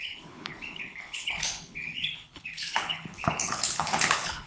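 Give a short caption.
Indian Runner and mallard ducklings peeping.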